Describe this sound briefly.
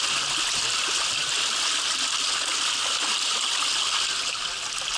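Water rushing down an open water-slide flume in a steady hiss.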